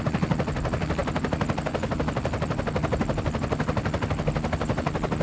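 Helicopter rotor sound for a toy helicopter being flown by hand: a rapid, steady chopping of many beats a second.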